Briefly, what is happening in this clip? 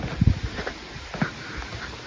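Soft footsteps on a paved road, a handful of light irregular steps.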